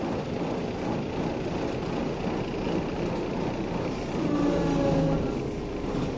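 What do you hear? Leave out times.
BTZ-5201 trolleybus riding with a steady rumble of wheels and body.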